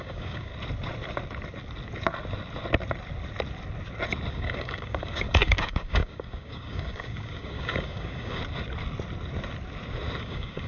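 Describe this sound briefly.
Sea kayak being paddled on open water: water lapping and splashing with the paddle strokes, under steady wind noise on the microphone.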